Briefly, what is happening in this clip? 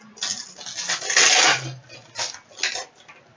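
Hockey trading cards being handled.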